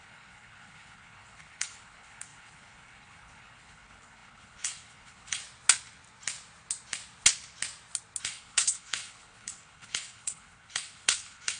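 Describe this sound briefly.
CYMA CM041 MP5 airsoft electric gun firing single semi-auto shots as sharp cracks.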